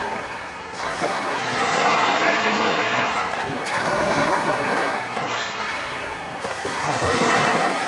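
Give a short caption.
Gentle Black Sea waves breaking and washing over a pebble beach, coming in swells that rise and fall.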